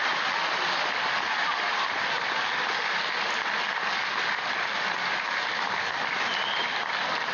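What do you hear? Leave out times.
Arena crowd applauding steadily.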